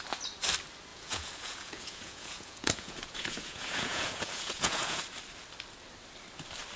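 A few footsteps on the forest floor, then the rustle of a fabric stuff sack being pressed and handled. A couple of sharp knocks come about a second and about two and a half seconds in.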